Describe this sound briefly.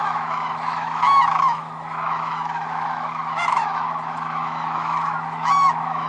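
A large flock of sandhill cranes calling continuously, a dense chorus of overlapping calls.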